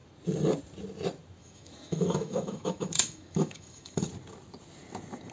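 Hard plastic parts of a transforming-robot combiner toy being handled and pressed together: irregular rubbing and scraping, with a few sharp clicks a little past three seconds in as the leg piece tabs into the torso.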